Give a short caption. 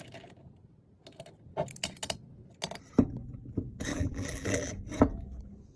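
Metal engine crankcase and parts being handled and fitted together on a wooden workbench: scattered sharp knocks and clunks.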